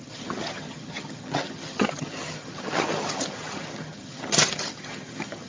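Handling noise from the visor's packaging and parts: scattered clicks, crinkles and rustles, with one louder rustle about four and a half seconds in.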